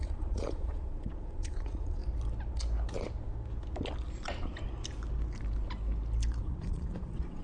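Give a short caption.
Close-miked eating: chewing and biting of crispy fried food, with irregular sharp crunches and clicks scattered throughout over a steady low hum.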